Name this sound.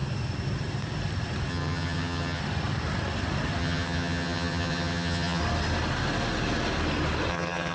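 vehicle engine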